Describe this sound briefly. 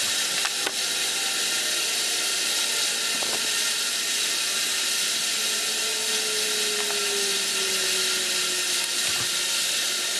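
Steady background hiss, with a few light clicks and taps of metal tools being handled.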